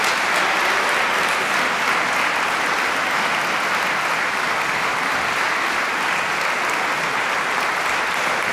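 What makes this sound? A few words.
applause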